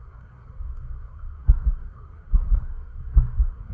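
Three low, dull thumps, evenly spaced a little under a second apart, starting about halfway through, over a faint steady hiss.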